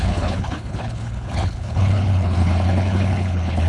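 Heavy diesel engine of the dump truck or recovering excavator running with a steady low drone, growing louder about two seconds in.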